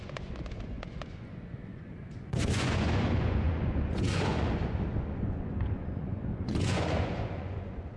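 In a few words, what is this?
fireworks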